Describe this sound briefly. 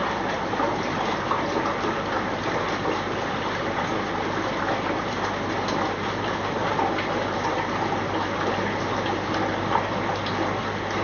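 Steady trickling and gushing of water circulating through aquarium tanks, with a steady low hum underneath.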